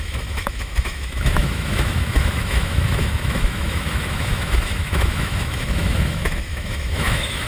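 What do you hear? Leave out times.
Wind buffeting a head-mounted action camera's microphone, over water rushing and slapping against a windsurf board sailing through chop.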